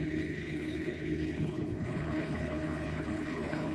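Heavy diesel engine idling steadily, a constant low hum that holds even throughout.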